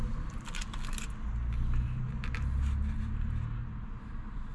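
A plastic fork scrapes and clicks against a styrofoam clamshell tray while scooping chopped pork, over a steady low vehicle rumble that swells in the middle.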